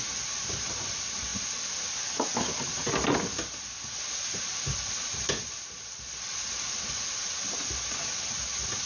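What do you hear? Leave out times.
Food frying in a pan, a steady high sizzle.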